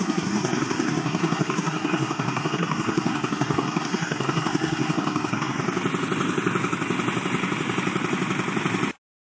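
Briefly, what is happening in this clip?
A tractor's diesel engine running steadily with a fast, even beat.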